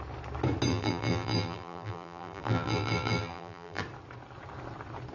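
A metal container tapped against the rim of an enamel pot to knock out powdered Maggi seasoning. It gives two quick runs of ringing metallic clinks, about five and then about four, and one last clink about three and a half seconds in.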